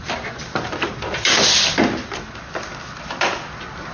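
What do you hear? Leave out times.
Plastic headlight assembly knocking, clicking and scraping against the car's front end as it is handled and worked into its mounting opening. The knocks and clicks are irregular, with a few longer scrapes.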